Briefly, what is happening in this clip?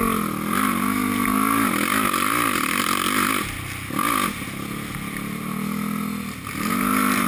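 Off-road vehicle engine revving up and falling back over and over as it is ridden along a dirt trail, heard from the rider's helmet.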